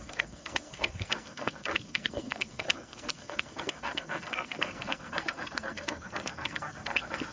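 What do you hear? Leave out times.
Boxer dog lapping and slurping water at the spout of a doggy drinking fountain: a fast, irregular run of short wet clicks and laps.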